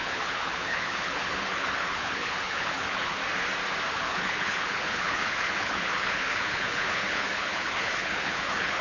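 Five motorcycles running together as they circle inside a steel mesh globe of death, their engines merging into one loud, steady, unbroken din.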